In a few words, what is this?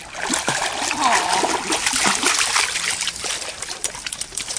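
dog splashing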